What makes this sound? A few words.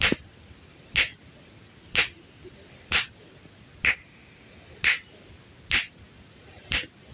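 finger snap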